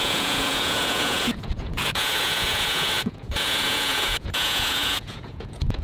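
Cordless drill running with a twist bit, drilling a hole down through a sailboat's gelcoated fibreglass deck. It runs in four stretches, stopping briefly between them, then goes quieter near the end.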